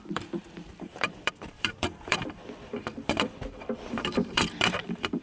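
Footsteps and trekking-pole taps on a steep, rocky dirt trail: irregular sharp clicks and scuffs, about three a second.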